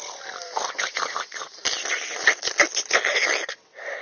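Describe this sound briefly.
Mock eating noises made by mouth.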